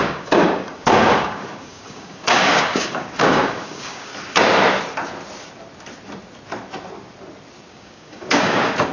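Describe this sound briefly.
Chrome front grille bar of a Chevrolet Equinox being pressed back on by hand, its plastic clips snapping into place.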